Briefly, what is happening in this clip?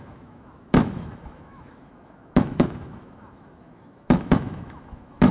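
Aerial firework shells bursting one after another, about ten sharp bangs at uneven intervals, some in quick pairs, each trailing off in a rolling echo.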